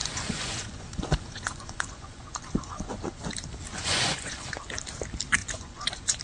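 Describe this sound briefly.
Shih Tzu chewing a bully stick: irregular crunching and clicking bites.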